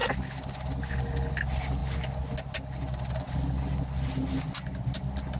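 A screwdriver working the screws of a small cover on a metal lathe's cross slide: a few light metallic clicks and scrapes, spaced out, over a steady low hum.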